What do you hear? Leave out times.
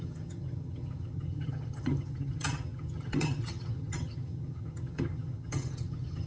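Metal pots, a strainer and a spatula clinking and scraping at irregular intervals as mashed grain is poured and pushed through a strainer during sparging, with wort dripping through, over a steady low hum.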